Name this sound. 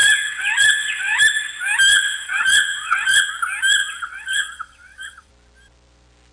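bird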